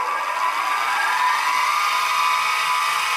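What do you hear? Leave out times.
A few light clicks.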